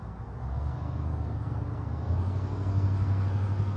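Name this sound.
engine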